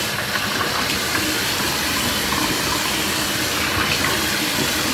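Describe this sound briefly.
Water from a two-handle bathroom sink faucet running steadily into the basin and splashing over hands and hair as the hair is wetted under the stream.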